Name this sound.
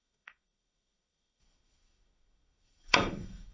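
snooker balls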